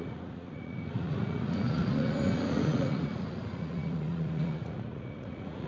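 Low, steady machinery rumble that swells louder for a second or two near the middle, then settles into a steady low hum.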